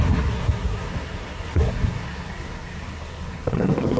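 Aerial firework shells bursting overhead: a heavy boom at the start, a sharp bang a little under two seconds in, and a quick run of crackling pops near the end.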